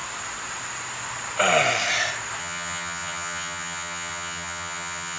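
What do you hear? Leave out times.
Steady, high-pitched drone of insects in the background.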